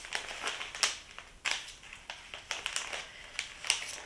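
Packaging being handled while an order is packed: irregular crinkling and rustling with scattered sharp clicks and taps.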